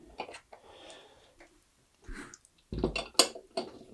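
Light clicks and clatter of hard objects handled on a workbench, then a cluster of louder knocks with a low thump about three seconds in as a metal solder reel stand is set down.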